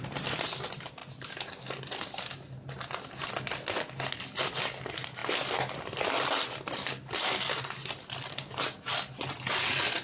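A paper mailing envelope and the plastic bag inside it being crumpled, crinkled and torn open roughly by hand. The crackling is loudest in the middle and dies away near the end.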